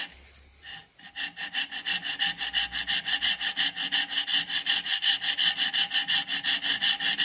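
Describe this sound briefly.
A thin wire drawn back and forth by hand in a groove on a turned wooden piece, rasping with each stroke: a burning wire heating the wood by friction to mark a dark line. A few uneven strokes come first.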